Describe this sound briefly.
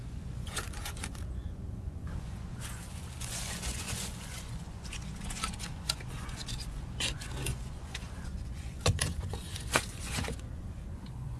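Dry sticks of firewood being picked up and handled, with irregular scrapes, cracks and sharp clicks of wood knocking on wood.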